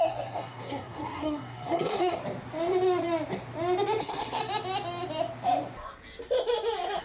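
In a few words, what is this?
laughter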